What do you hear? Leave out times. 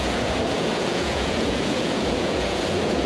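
Steady, loud rush of water spray with a low machine rumble pulsing underneath, in an enclosed truck wash bay.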